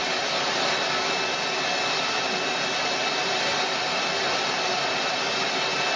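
Shop vacuum running steadily as dust extraction, drawing air through its hose: a loud, even rushing hiss with a faint high whine.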